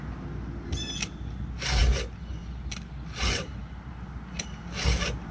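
STIHL 2-in-1 chainsaw sharpener rasping along the chain's teeth, its round file sharpening the cutters while the flat file takes down the depth gauges. Three strokes about a second and a half apart, each with a light click just before it.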